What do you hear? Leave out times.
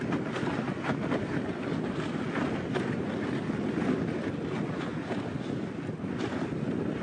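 Dog sled moving over snow: a steady rushing of the sled's runners on the snow, mixed with wind buffeting the microphone.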